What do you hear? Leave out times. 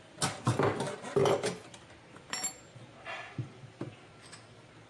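Metal clinking and clattering of a spanner and loose metal parts being handled inside the base of a twin-tub washing machine.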